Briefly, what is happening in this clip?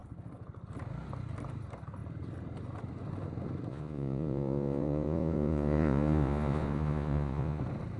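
Honda CBR150R's single-cylinder engine running under a rider, its pitch rising and falling with the throttle.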